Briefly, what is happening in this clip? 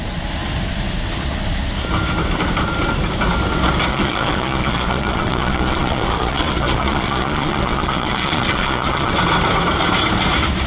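2015 Komatsu PC138US-10 hydraulic excavator's diesel engine running under hydraulic load.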